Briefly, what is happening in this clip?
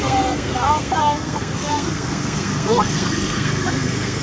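Macaque calls.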